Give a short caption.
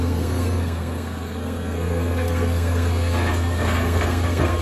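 Caterpillar 336 hydraulic excavator's diesel engine running under digging load with a steady low drone.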